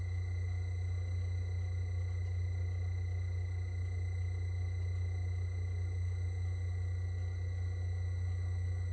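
Myford Super 7 lathe running at low speed: a steady motor hum with a faint high whine above it, while a slot drill in a tool-post collet chuck feeds into the spinning aluminium. The cut itself is very quiet.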